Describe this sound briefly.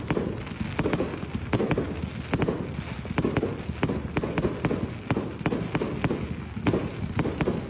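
Aerial fireworks launching and bursting in a dense run of rapid crackling pops, with a few heavier booms.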